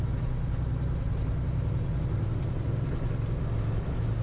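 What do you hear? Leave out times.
Heavy truck's diesel engine droning steadily under load while driving, heard from inside the cab, with road noise.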